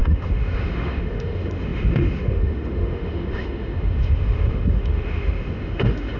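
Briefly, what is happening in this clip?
Handling noise and clicks at a car's fuel filler.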